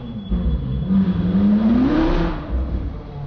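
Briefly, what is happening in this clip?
Supercar engines revving again and again in an underground car park, their pitch rising and falling.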